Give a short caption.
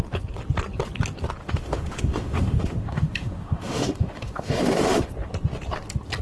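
Close-up, wet chewing of instant ramen with many small mouth clicks and smacks.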